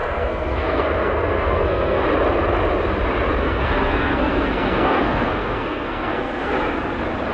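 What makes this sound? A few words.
jet airliner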